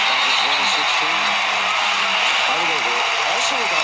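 Basketball arena crowd cheering: a steady roar of many voices, with individual shouts rising out of it.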